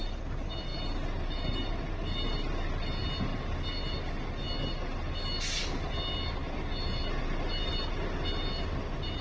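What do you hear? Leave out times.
Lowbed truck reversing: its reversing alarm beeps steadily over the diesel engine running.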